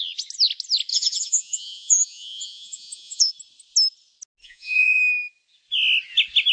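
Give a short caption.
Songbirds singing: a fast, continuous run of high chirps, trills and whistled slurs, several calls overlapping, with no low sound underneath.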